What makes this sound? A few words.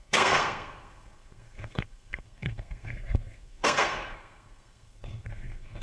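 rifle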